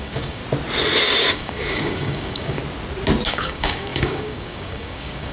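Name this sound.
paintbrush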